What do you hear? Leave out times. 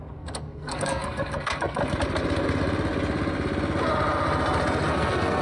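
Small pull-started gas engine of a Brouwer BTR-30 self-propelled lawn roller running.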